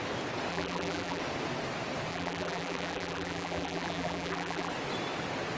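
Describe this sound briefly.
River water flowing over a trout stream's riffles, a steady rushing hiss.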